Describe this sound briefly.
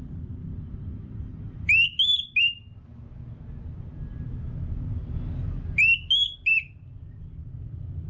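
Orange-headed thrush singing.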